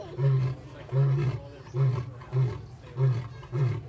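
Male African lion roaring: a run of deep, short grunting calls, about six of them, each a little shorter and quicker than the last.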